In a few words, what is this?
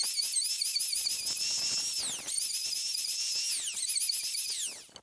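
electric planer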